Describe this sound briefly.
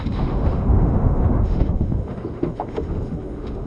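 Wind buffeting the microphone and choppy water against a boat, with scattered light clicks and rattles from a spinning rod and reel as a small black crappie is reeled in and swung aboard.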